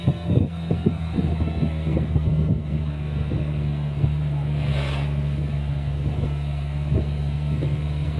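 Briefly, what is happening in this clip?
An engine running at a steady speed.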